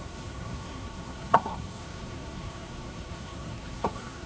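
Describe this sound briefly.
A wooden walking stick tapping on an asphalt path.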